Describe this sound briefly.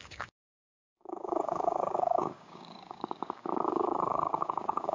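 A domestic cat purring in a low, steady rumble.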